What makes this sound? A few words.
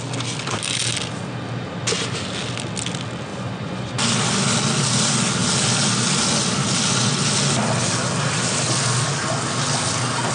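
water tap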